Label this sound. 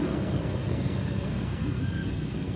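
traffic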